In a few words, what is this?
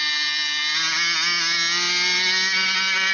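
RC truck engine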